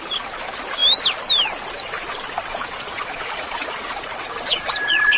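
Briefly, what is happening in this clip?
Small birds chirping and trilling over the steady rush of a stream.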